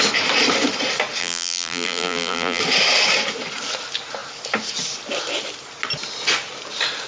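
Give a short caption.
Sewer inspection camera's push cable being fed along a drain line.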